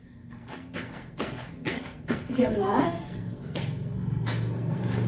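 Trainers landing and scuffing on an exercise mat over a tiled floor during skater hops and jumping jacks: a run of short thuds and knocks, with a brief bit of a woman's voice about halfway through. A steady low hum builds in the second half.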